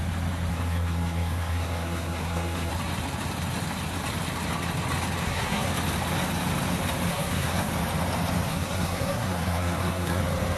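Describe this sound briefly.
Kubota DC-105X combine harvester running steadily under load as it cuts ripe rice. The engine drone grows gradually louder as the machine comes close.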